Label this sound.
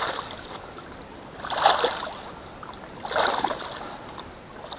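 wading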